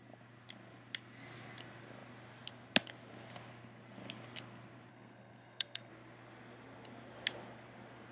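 Irregular sharp clicks and taps, about ten in all, the loudest about two and a half seconds in, over a faint steady hum: a kitten's fur and body brushing and bumping against the microphone.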